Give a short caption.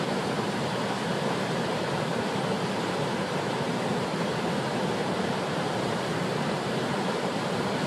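Copper Falls, a waterfall plunging into a rocky gorge, with a steady, unbroken rush of falling water.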